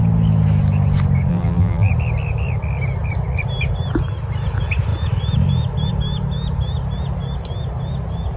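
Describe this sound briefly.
Motorbike engine.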